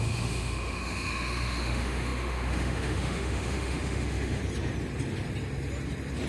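Steady outdoor city background noise: a low rumble under an even hiss.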